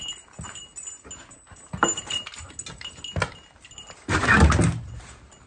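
Footsteps and scuffs of a person and a dog walking out through a garage door onto grass, with light knocks and clatter. About four and a half seconds in comes a louder rustling scrape lasting under a second.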